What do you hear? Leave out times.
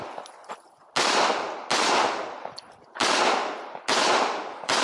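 A shot timer's start beep.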